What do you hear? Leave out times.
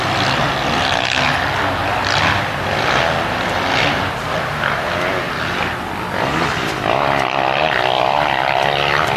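Motorcycle engines on a motocross track running out of sight, a steady drone with the revs rising and falling.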